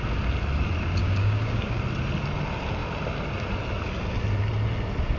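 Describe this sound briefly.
Wind buffeting the camera microphone.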